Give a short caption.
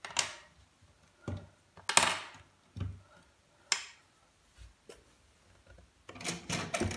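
Hand-cranked LEGO automaton mechanism: plastic gears, cams and axles clattering in rapid clicks as the crank is turned.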